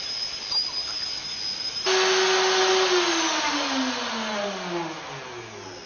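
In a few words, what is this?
router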